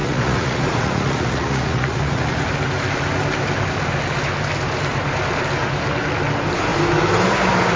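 Off-road vehicle engine running steadily under a spread of noise, its revs rising and the sound getting a little louder about six and a half seconds in.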